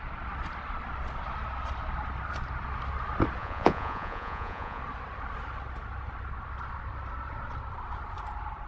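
Steady rumble of passing road traffic, with two sharp clicks about three and a half seconds in as the RV's truck-cab door is unlatched and swung open.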